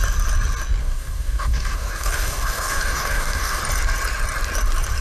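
Spinning reel being cranked steadily to bring in a small catfish on the line, with wind buffeting the microphone.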